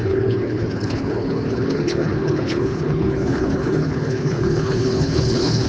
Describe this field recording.
Auf dem Willy Brandt Platz an einem sonnigen Frühlings-Samstag nachmittag. Klangausschnitt der mehrkanaligen Klanginstallation, eingerichtet für das Projekt Stadtklang //: Hörorte - vor der mobilen Aufnahmestation - einem Bus der EVAG, weitere Informationen zum Projekt hier: At the Willy Brandt square on a sunny springtime saturday. Excerpt of the soudn of a sound installation for the project Stadtklang //: Hörorte - in front of the mobile recording station - an EVAG City bus. Projekt - Stadtklang//: Hörorte - topographic field recordings and social ambiences